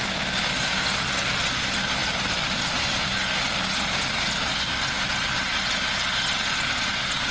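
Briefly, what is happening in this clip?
AgustaWestland HH-101 Caesar helicopter's three turbine engines and five-bladed main rotor running steadily as it taxis on the ground, the sound slowly fading as it moves away.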